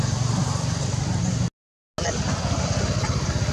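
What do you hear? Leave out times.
A motor vehicle passing by.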